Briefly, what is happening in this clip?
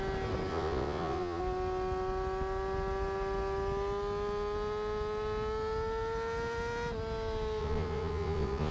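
Yamaha YZF-R6's inline-four engine running at high revs while the bike is ridden hard, a loud, high steady whine. Its pitch creeps slowly upward and dips briefly a few times.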